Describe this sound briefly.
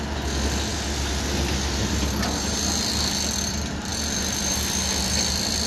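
Diesel engines of a Caterpillar tracked excavator and a small crawler bulldozer running steadily under load while moving soil, with a low hum and a held tone. A few sharp knocks come through.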